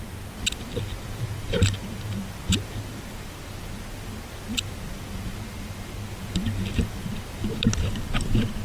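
Scattered sharp clicks and ticks heard underwater, a few single clicks spaced a second or two apart, then a denser run of clicks and soft knocks in the last few seconds.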